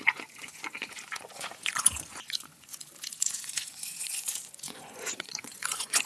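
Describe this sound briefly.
Close-miked chewing and biting of roasted basil-pesto chicken breast, a dense run of small wet clicks and smacks.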